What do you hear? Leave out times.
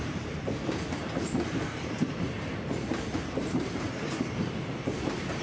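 Container flatcars of a long freight train (Koki 104 and Koki 107 wagons) rolling steadily past, wheels clacking over the rail joints in a continuous rumble, with a few faint brief high wheel squeaks.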